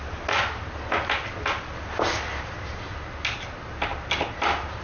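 Hand screwdriver turning screws into a laminated flat-pack desk panel: about a dozen sharp, irregular clicks and taps.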